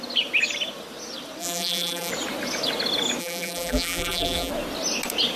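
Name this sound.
birds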